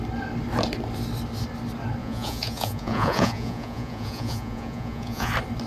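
Small cardboard product boxes handled and shuffled in the hands, with light taps and rustles and one sharper knock about halfway through.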